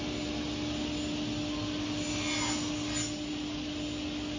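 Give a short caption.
Sliding table panel saw running with a steady hum and hiss.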